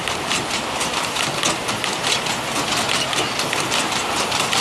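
Wheels of a 7¼-inch-gauge miniature railway's passenger carriages rolling past, clicking over the rail joints in a quick, uneven run, about three clicks a second over a steady rumble.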